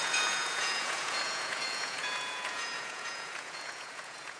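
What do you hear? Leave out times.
Audience applauding.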